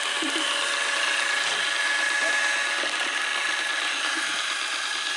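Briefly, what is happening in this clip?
Kitfort KT-533 robot vacuum running close up: its suction fan's steady hiss with a constant motor whine as it moves across a wooden surface.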